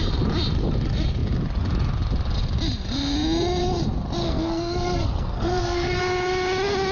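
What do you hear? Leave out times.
Force 32 nitro engine of a Hobao Hyper MT Sport 1/8-scale RC monster truck running at high revs with a high, buzzing whine.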